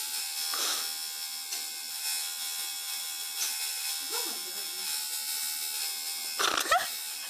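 Electric tattoo machine buzzing steadily, with a brief louder sound about six and a half seconds in.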